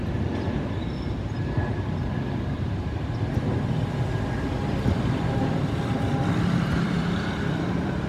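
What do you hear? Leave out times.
Airbus A320neo's CFM LEAP-1A jet engines heard in a flyover: a steady jet rumble with a thin whine that slowly falls in pitch as the aircraft passes.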